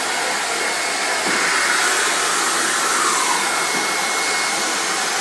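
Canister vacuum cleaner running: a steady hiss with a thin, even high whine from its motor.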